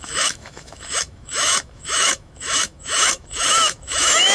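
Milwaukee cordless power tool's motor run in about eight short trigger pulses, each a brief whine that spins up and winds down. The pulses come about twice a second and get longer toward the end, as the tool works a fastener on the power tiller engine.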